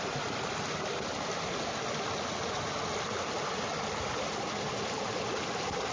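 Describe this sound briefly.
Shallow rocky stream running over stones and down a rock face: a steady rush of flowing water.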